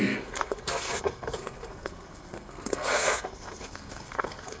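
Close-up mouth sounds of a person eating sheep's head meat: wet chewing and lip smacking, with two short sucking sounds, one at the start and one about three seconds in.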